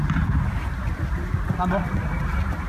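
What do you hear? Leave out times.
Outdoor futsal game: players shouting to each other.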